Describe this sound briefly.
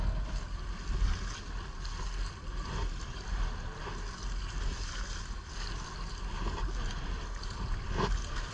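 Wind buffeting the microphone over choppy sea, with waves and paddle strokes splashing water around a sea kayak's bow.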